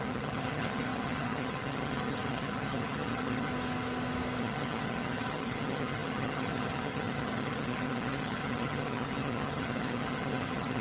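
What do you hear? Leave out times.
Toyota Yaris idling: a steady mechanical hum with a few steady tones, while its windshield wipers sweep across the wet glass.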